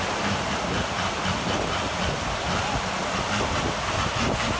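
Off-road 4x4 pickup's engine running as the truck works through a mud pit, with wind buffeting the microphone.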